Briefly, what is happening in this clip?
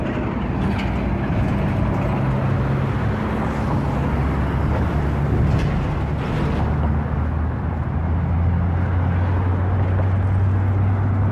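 Road traffic.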